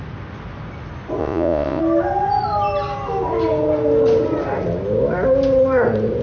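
Alaskan malamute howling: one long call, starting about a second in, that rises and falls in pitch and trails off near the end.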